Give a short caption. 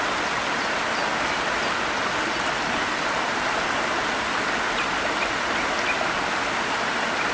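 Steady rushing of a waterfall pouring into a pool.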